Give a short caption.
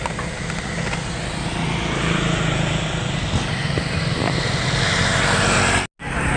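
Small motor scooter engine running steadily.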